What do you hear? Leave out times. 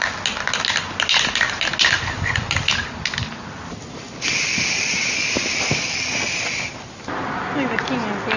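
Aerosol can of inverted marking paint spraying onto grass in one long hiss.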